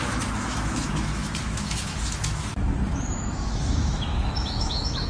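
A quick patter of light clicks and taps for the first few seconds, then a bird singing: one high whistle followed by a quick run of about four short falling chirps, over a steady low rumble.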